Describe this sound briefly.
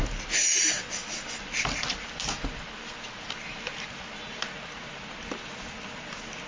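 Handling noises from bathing a wet pet in a plastic basin: scattered clicks, rubs and small splashes.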